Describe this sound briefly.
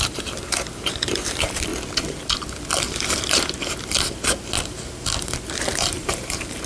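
Close-miked chewing of salt-grilled whiteleg shrimp, with many irregular small crisp crunches as the shrimp is bitten and ground between the teeth.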